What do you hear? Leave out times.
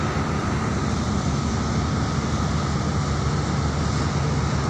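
Steady low drone of a ship's engines and machinery running as the vessel moves slowly.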